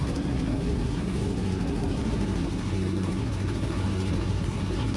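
Small boat's outboard motor running steadily at a constant speed as the boat moves, with a hiss of wind and water over it.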